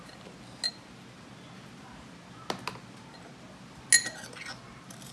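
Metal spoon clinking against a ceramic bowl as sugar is stirred in it: a few separate ringing clinks, the loudest about four seconds in, followed by lighter taps.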